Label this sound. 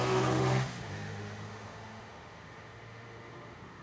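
vehicle engine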